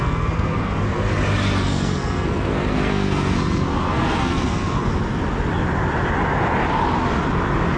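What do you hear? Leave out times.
Small motorcycle engine idling under the rider, with other motorcycles and traffic passing close by, their engines swelling and fading several times.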